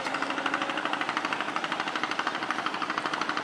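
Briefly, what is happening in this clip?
Boat engine running steadily with a fast, even clatter, a few faint tones drifting up and down above it.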